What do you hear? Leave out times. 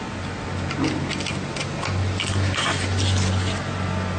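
Light clicks, taps and scrapes of a small homemade circuit board on cardboard being handled, and a USB cable plug being pushed into its USB port.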